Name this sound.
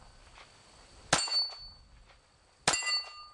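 pistol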